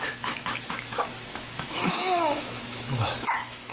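A baby hiccuping: small clicks in the first second, a short squeaky sound with a rising-and-falling pitch about two seconds in, and a sharp hiccup a second later.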